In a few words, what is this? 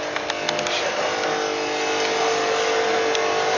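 hair tool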